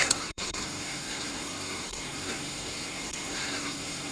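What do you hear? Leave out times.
Steady hiss with a faint hum, typical of an old camcorder's soundtrack.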